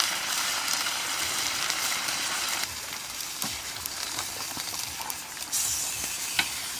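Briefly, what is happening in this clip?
Crocodile meat with peppers and onions sizzling in a wok over an open wood fire, with a few sharp crackles.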